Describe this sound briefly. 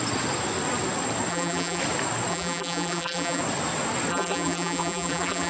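Insects giving a steady high-pitched drone.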